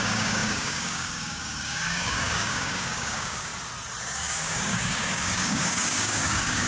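Toyota Hilux pickup's engine pulling under load as the truck wades through muddy water, with water splashing and churning around the wheels. The engine note sags about halfway, then builds again.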